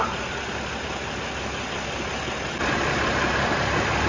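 Diesel engine of a stationary passenger train running steadily at idle, a low hum that grows louder and fuller about three seconds in.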